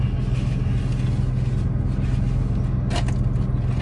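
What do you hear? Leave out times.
Steady low hum of an idling car heard from inside the cabin, with scattered clicks and rustles of a paper food wrapper as fried fish is picked apart by hand.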